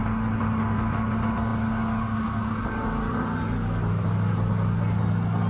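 A boat engine running steadily, its pitch shifting to a new note about three and a half seconds in.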